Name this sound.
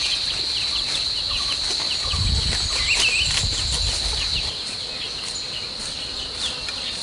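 insects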